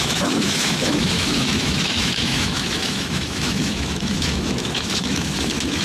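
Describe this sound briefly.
Fox terrier puppies digging and scratching in dry leaf litter: continuous, uneven crackling and rustling of dry leaves.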